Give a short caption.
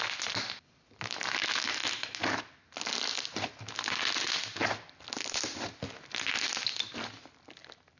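Thick pink slime being squeezed, stretched and pressed by hand, making squishy, crinkly sounds.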